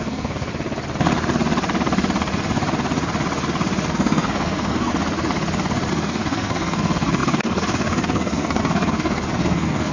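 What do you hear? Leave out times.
Navy MH-60 Seahawk helicopter running on deck: the steady whine and rush of its twin turbine engines and turning rotors.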